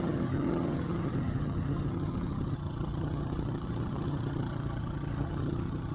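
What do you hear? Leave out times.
GasGas 350 four-stroke single-cylinder dirt bike engine under way.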